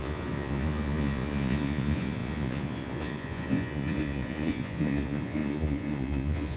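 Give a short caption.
A TPCF diesel railcar set passing close by, its engine running with a steady low rumble.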